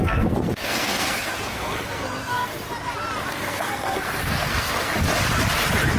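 Beach ambience of small lake waves washing on the shore, with a gust of wind on the microphone at the start and faint distant voices.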